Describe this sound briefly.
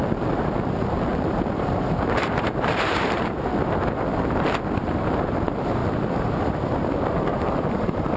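Steady, loud rush of wind buffeting the microphone of a camera on a small aircraft in low flight, with the aircraft's engine running under it.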